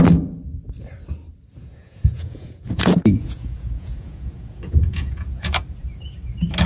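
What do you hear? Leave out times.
Handling noises from the rifle and gear on the rest: a rumbling rustle.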